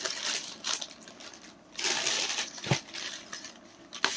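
Fabric and a crinkly white packing sheet rustling as a folded suit is opened out by hand, in short, uneven bursts, with one soft bump about three seconds in.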